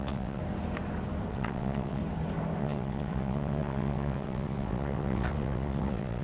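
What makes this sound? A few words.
engine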